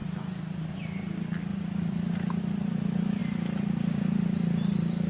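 A steady low hum, with scattered short bird chirps over it. It starts after a brief dropout near the start.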